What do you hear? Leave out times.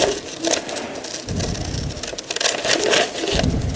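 A paper template handled and cut out with scissors.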